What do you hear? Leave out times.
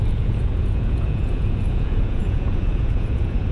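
JR Freight EH500 electric locomotive hauling a container freight train along the tracks: a steady low rumble of wheels on the rails.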